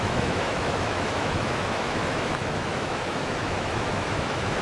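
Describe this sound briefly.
Steady rushing noise at an even level, with no distinct events in it.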